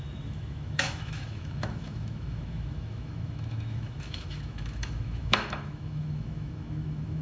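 Light, sharp clinks and taps of bonsai wire being handled around a glass pot: two louder clicks, about a second in and about five and a half seconds in, with a few fainter ticks between, over a steady low background rumble.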